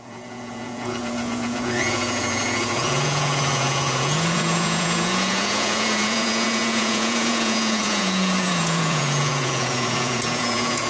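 KitchenAid tilt-head stand mixer running empty on a test run after a gear replacement, its motor and gearbox whirring. It starts from silence and builds. The pitch rises in steps as the speed lever is pushed up, holds, then slides back down as the speed is lowered. A few sharp clicks come near the end.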